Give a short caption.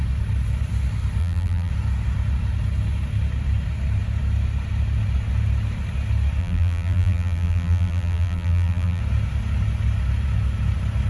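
Heavy diesel engines of a CAT loader running a LaRue snow blower and of the dump truck it is loading, running steadily and loud, with most of the sound low-pitched.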